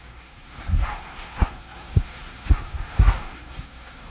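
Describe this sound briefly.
Eraser swishing across a chalkboard in repeated strokes.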